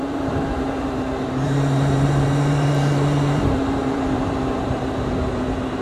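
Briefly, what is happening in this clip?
Aprilia SR50 scooter's two-stroke engine running under way at a steady cruising speed, with wind and road rush.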